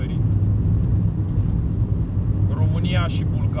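Steady low rumble of a car's engine and tyres, heard from inside the cabin while driving along a road.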